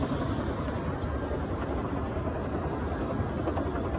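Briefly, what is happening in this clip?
Steady low engine rumble of airport apron machinery and aircraft, with a few faint light knocks over it.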